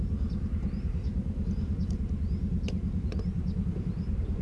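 An engine idling steadily with an even low pulse. About three seconds in come two sharp clicks as the wiper blade is worked loose on its arm.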